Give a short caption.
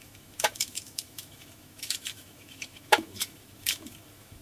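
Scattered light clicks, taps and clinks of objects being handled, irregularly spaced.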